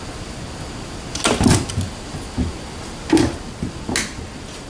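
About five sharp taps and knocks on a hardwood floor during cat play with a wand toy, the loudest about one and a half and three and a half seconds in.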